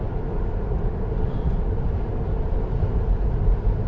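Steady road and wind noise inside the cabin of a Tesla Model 3 at highway speed, about 88 km/h: tyre roar and rushing air with no engine note, as the car is electric.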